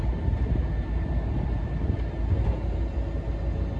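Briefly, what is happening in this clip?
Concrete mixer truck's diesel engine running steadily, its drum turning, a low, even rumble.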